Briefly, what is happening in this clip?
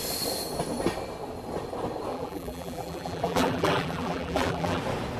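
An Indian express train with LHB coaches running around a curve, its wheels squealing on the rails with a steady high tone over the running noise.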